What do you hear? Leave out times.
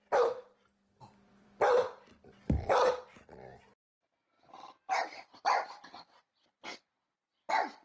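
Dogs barking in a string of separate barks.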